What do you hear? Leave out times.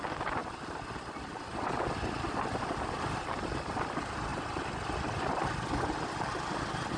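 Strong wind rushing over the microphone of a moving motorbike, with the bike's engine and road noise running steadily underneath.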